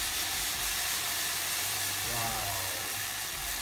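Water sizzling in a very hot metal saucepan, a loud, even hiss. The pan is hot enough for the Leidenfrost effect, with the water held up on its own vapour.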